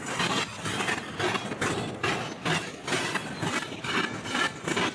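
Double-stack container train of well cars passing close by: steel wheels rumbling on the rails with rhythmic clacks, about two a second.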